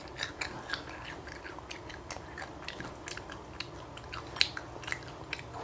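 A person chewing batter-fried coconut worms (palm weevil larvae) in the mouth: irregular crisp crunches of the fried batter. The sharpest crunch comes about three-quarters of the way through.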